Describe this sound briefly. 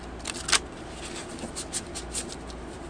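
A deck of Starseed Oracle cards being shuffled by hand: a string of sharp card clicks and snaps.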